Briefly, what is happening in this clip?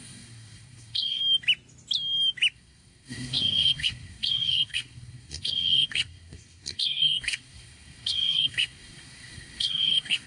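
Caged red-headed prenjak (a tailorbird) calling loudly and insistently.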